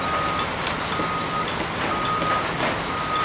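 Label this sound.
reversing alarm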